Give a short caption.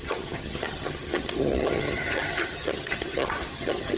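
Close-miked eating: chewing and biting with many irregular small clicks and mouth smacks, and a few heavier bites spread through.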